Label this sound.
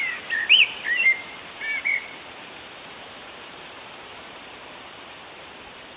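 wren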